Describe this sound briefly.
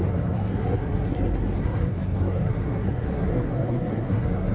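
Scania DC9 nine-litre six-cylinder diesel of a Scania K94UB bus running steadily while the bus is under way, heard from inside the cabin as a low engine drone over road noise.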